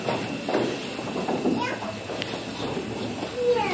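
Indistinct speech heard at a distance, with gliding tones near the end.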